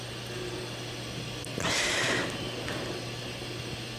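A woman's single audible breath, about half a second long, halfway through, just after a small mouth click. A low steady hum runs underneath.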